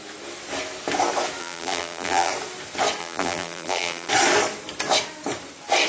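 Metal spoon scraping and stirring wheat flour through hot ghee in a kadhai, with rhythmic scrapes about twice a second. The flour is being roasted for halwa.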